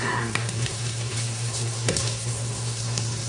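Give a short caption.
Fish frying in hot oil in a non-stick pan: a steady sizzle, with a wooden spatula stirring now and then.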